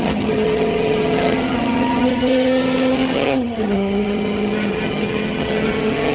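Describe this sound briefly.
Toyota AE86 Corolla race car's four-cylinder engine, heard from inside the stripped cabin under racing load. Its pitch climbs steadily through each gear, and is broken several times by quick gear changes with sharp throttle blips as the car brakes and turns.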